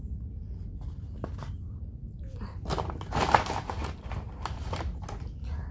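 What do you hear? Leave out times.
Crinkling and crunching from someone eating fast food and handling its paper packaging.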